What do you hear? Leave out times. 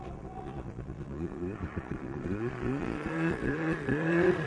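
Snowmobile engine revving, its pitch rising and falling again and again as the throttle is worked, growing steadily louder as it comes closer.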